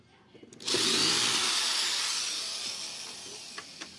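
Cordless drill-driver starting up suddenly about a second in and running, most likely backing a screw out of the printer's plastic housing. Its pitch and level fall away gradually over the next few seconds.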